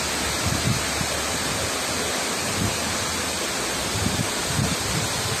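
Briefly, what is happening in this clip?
Waterfall pouring down a tall rock face: a steady, dense rush of falling and splashing water.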